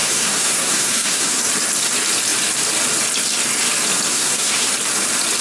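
Kitchen faucet running a steady stream of cool water onto pumpkin seeds and pulp in a stainless steel strainer basket, with a few small splashes as the seeds are rinsed by hand.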